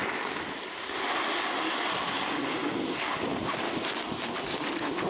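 Wind rushing over a handheld camera's microphone as it rides down the slope, mixed with the snowboard scraping over packed snow. From about three seconds in come sharp knocks as a gloved hand brushes the camera.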